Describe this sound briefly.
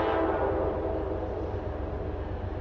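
Norfolk Southern freight locomotive sounding its air horn as it approaches.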